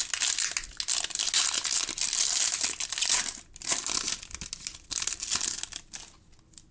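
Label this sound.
card pack wrapper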